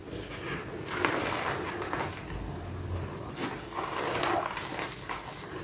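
Dyed reformed gym chalk blocks with a black paste filling, squeezed and crumbled in the hands over loose chalk powder: dry crunching and crumbling in uneven bursts.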